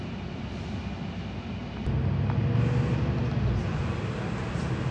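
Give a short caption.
Interior ride noise of a Solaris Urbino 12 IV city bus on the move: steady engine rumble and road noise.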